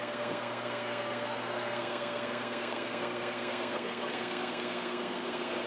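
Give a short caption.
Microgreen harvesting machine running.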